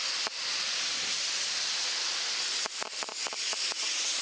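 Steady hiss of heavy rain in wind, broken by a sharp click about half a second in and a quick run of clicks around three seconds in.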